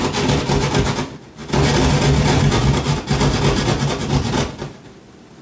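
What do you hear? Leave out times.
DeWalt jab saw sawing through drywall in quick back-and-forth strokes.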